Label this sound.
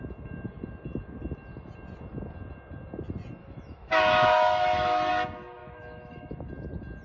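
train horn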